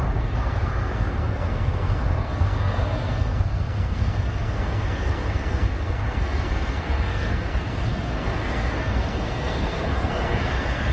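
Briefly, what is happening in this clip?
McDonnell Douglas MD-88's twin rear-mounted Pratt & Whitney JT8D turbofans at takeoff power.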